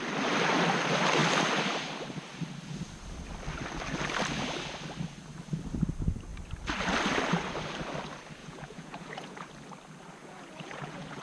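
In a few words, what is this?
waves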